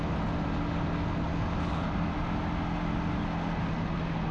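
Motorcycle under way at a steady cruise: an even engine hum over heavy wind and road noise on the rider's microphone.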